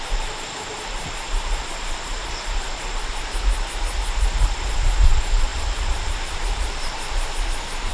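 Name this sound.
insects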